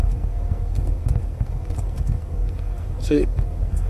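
A few keystrokes on a computer keyboard as a terminal command is typed, heard as scattered light clicks over a steady low rumble, with a short voiced sound from a man near the end.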